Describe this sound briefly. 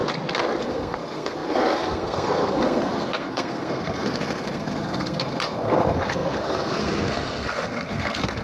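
Skateboard wheels rolling over rough asphalt, a continuous gritty rumble, with scattered sharp clicks and knocks through it.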